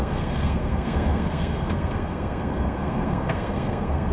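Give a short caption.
Inside a JR Marine Liner electric train running at speed: a steady low rumble of wheels on rail and running gear.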